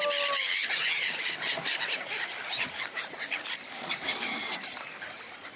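A flock of gulls calling over the river: many overlapping shrill cries and squeals, with a long held note fading out about a second in.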